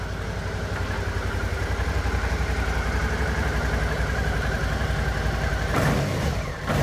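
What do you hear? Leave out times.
Suzuki V-Strom 650's 645cc V-twin engine idling steadily after a start-up.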